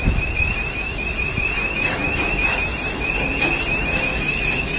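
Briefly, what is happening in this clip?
Personal distress alarm on a firefighter's breathing apparatus sounding a steady, rapid high-pitched pulsing beep: the 'man down' alarm the unit gives when it detects that its wearer has stopped moving.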